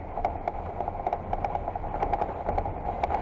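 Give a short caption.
Volvo Super Olympian double-decker bus's diesel engine, heard from inside the upper deck.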